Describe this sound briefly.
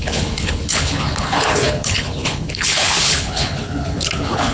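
Eating rice noodles in fish-gravy soup: several short wet slurps and sips, with scattered light clicks.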